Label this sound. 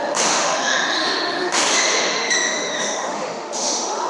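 badminton racket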